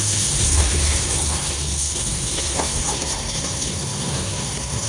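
Water spraying from a garden hose in a steady hiss as it showers garden plants and mulch.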